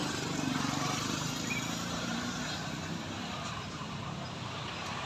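Steady hum of road traffic with motor engines running, the background sound of a city railway line with no train passing.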